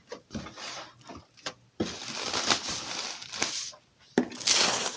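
Handling noise from a phone held close to the body: rustling and rubbing with several sharp clicks and knocks, coming in two longer rustly stretches in the second half.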